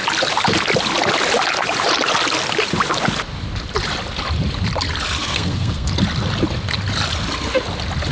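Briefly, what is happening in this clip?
Canoe being paddled.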